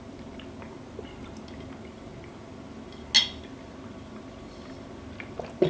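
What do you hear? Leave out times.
Someone eating soup.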